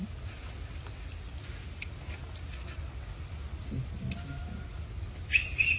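Forest insects singing: a steady high thin drone with a high chirp repeating about one and a half times a second, over a low steady rumble. A short, sharp, high squeak cuts in near the end.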